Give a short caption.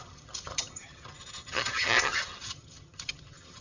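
Clacks and metallic clatter as a heavy fat-tire e-bike is lifted and seated into a hitch-mounted bike rack.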